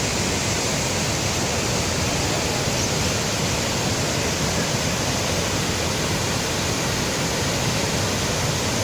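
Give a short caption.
Steady roar of a large waterfall: the Narmada River plunging over the broad, multi-ledged Dhuandhar Falls into a churning pool, a constant rush of water.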